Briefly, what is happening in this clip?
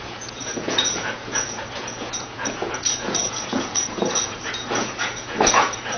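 Golden retriever making short play noises in irregular bursts as she tries to get a cat to play, with a few quieter stretches between the bursts.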